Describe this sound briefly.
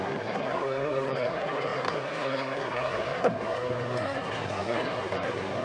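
Hitachi Kiesel KMC520 high-reach demolition excavator running steadily, its engine and hydraulics giving a hum with whining tones that shift in pitch as the boom works.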